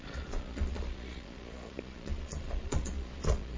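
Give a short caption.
Typing on a computer keyboard.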